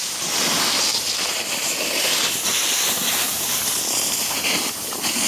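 Wind rushing over the microphone while moving down a groomed ski slope, mixed with the hiss of edges scraping across the snow; sharper scrapes stand out about two seconds in and again about four and a half seconds in.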